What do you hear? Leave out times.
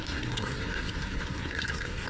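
Underground water trickling out from under stones in a muddy bank, with rain falling and scattered sharp drips and ticks.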